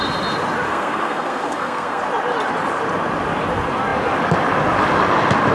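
Open-air football ground ambience: a steady hiss with faint distant voices. About three-quarters of the way in comes a sharp thud of a football being kicked, then a softer knock about a second later.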